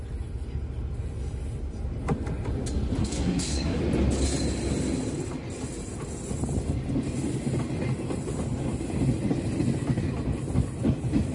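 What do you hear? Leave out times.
Passenger train passing close by on the track.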